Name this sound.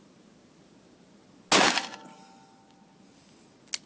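revolver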